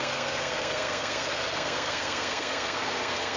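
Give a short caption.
KMW Mega T 15 power tiller's single-cylinder diesel engine running steadily under load while its cage wheels puddle a flooded paddy field.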